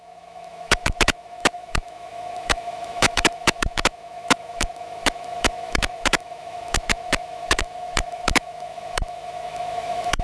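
Radio/intercom headset feed in an open-cockpit biplane crackling with static: sharp irregular clicks, a few a second, over a steady hum tone, with a hiss that slowly grows louder.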